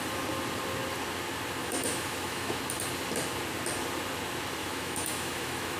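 Computer mouse clicking now and then: about ten faint, sharp clicks, some in quick pairs, over a low steady hiss.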